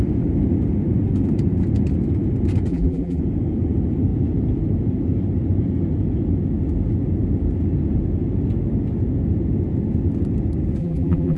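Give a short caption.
Twin jet engines at takeoff thrust heard inside the cabin of an Airbus A320-family airliner: a loud, steady rumble through the takeoff roll, with a few brief rattles and knocks from the runway.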